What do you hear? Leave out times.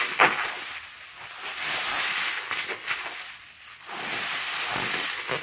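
A soapy HDX sponge full of thick pine-cleaner foam being squeezed and kneaded by hand.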